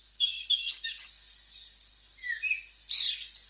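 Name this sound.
bird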